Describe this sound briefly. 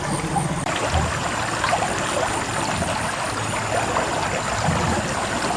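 Shallow stream water running steadily, with a few faint clicks and a thin steady high whine in the background.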